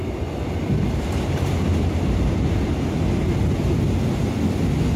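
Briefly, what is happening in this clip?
GEC chopper-controlled electric subway train pulling into the station.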